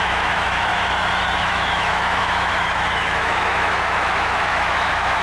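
Steady noise of a large stadium crowd heard through old television broadcast audio, with a low steady hum from the recording underneath.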